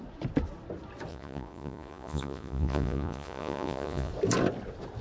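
Wind buffeting the microphone aboard a small fishing boat at sea, a rough low rumble with water and hull noise underneath and a few scattered knocks.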